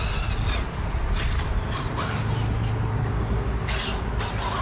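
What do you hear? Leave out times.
Small glow-fuel engine of a 1/8-scale nitro RC buggy revving up and down, heard as several quick rising and falling whines, over a steady low rumble.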